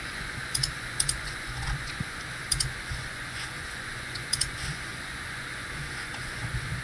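Computer mouse clicking a handful of times, mostly in quick pairs, over a low steady hum.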